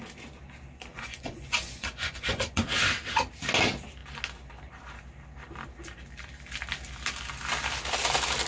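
Paper backing sheet rustling and being peeled away from an adhesive vinyl decal on transfer tape, with a sharp crackle about three and a half seconds in and a longer hissing peel near the end.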